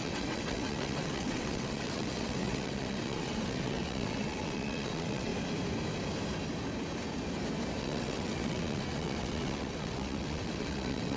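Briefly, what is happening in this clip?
Covered hopper cars of a freight grain train rolling past at steady speed: the continuous rumble and clatter of steel wheels on the rails.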